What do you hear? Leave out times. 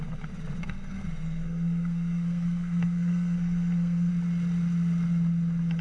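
Flying inflatable boat's engine and pusher propeller running steadily under power as the hull skims the water, heard from a camera on the craft.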